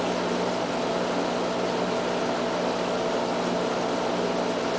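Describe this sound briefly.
Steady machine hum: a few held tones over an even hiss, with no change in level.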